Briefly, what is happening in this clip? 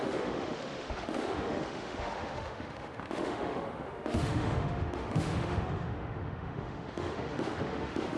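Fireworks display.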